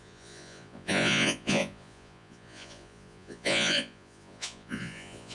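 A woman coughing: a double cough about a second in, another single cough about three and a half seconds in, and a softer throat sound near the end.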